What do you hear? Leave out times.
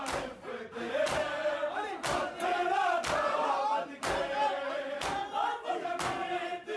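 A group of men chanting a noha together in a loud, sung lament.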